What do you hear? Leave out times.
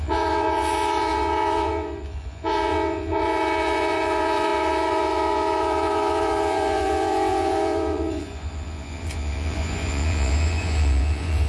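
Great Lakes Central Railroad diesel locomotive sounding its horn, a chord of several tones, in the grade-crossing pattern: long, long, short, long. After the last blast the diesel engine's low rumble grows loud as the locomotive passes close by.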